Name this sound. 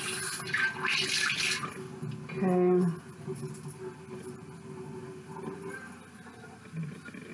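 water tap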